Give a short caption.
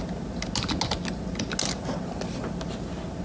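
Scattered, irregular clicks of a computer keyboard being pressed a key at a time, over a faint steady hum of the room.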